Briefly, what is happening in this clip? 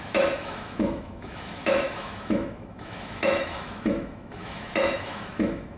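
Hydro-pneumatic press cylinder cycled through its approach stroke over and over, about five down-and-up cycles at a steady pace. Each stroke gives a sharp clack trailing into a short hiss. The cylinder is being cycled after oil topping to work trapped air up out of the oil.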